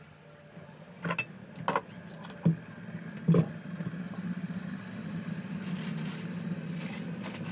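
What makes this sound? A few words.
kitchenware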